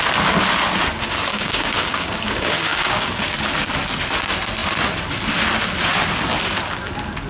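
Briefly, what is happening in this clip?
Bubble wrap crinkling and rustling in irregular bursts as it is handled and pulled off a foundry crucible, with a few sharp crackles.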